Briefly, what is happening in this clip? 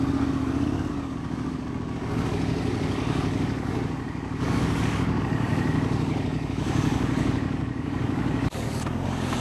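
Motorcycle engine running steadily on the move.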